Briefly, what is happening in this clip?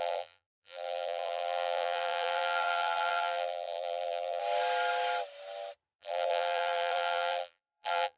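A series of different steam locomotive whistles, one after another.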